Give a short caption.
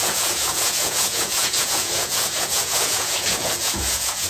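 Handheld whiteboard duster wiping marker writing off a whiteboard in quick back-and-forth rubbing strokes.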